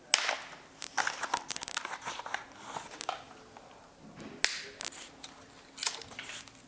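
Zip ties being snipped with cutters and plastic and foam packaging on a bicycle's handlebar crinkling and rustling as it is handled. There are sharp snaps, the loudest about half a second in and just before five seconds, among bursts of rustling.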